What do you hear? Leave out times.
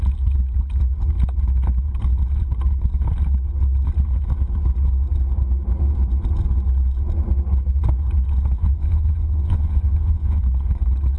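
Mountain bike rolling fast down a dirt trail, heard from a camera on the bike's stem: a steady deep rumble of wind and trail vibration, with scattered clicks and rattles from the bike.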